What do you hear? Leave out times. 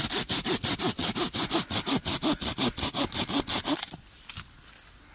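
Hand saw cutting through a log of firewood: fast, even back-and-forth rasping strokes in two long bouts with a pause between them.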